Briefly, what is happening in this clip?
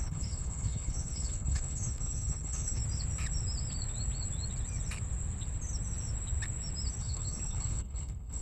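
A steady, high-pitched insect drone, with many quick, high, falling bird chirps scattered over it and a low rumble underneath.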